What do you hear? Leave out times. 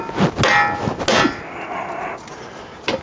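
Repeated hammer blows on a steel tab fillet-welded to a flat bar clamped in a vise, sharp metallic clangs with brief ringing that come in flurries with short pauses, bending the tab over in a destructive test of the weld.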